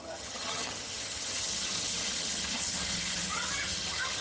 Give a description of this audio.
Kids playing firecrackers, Traditional New Year, Zoom H6 M/S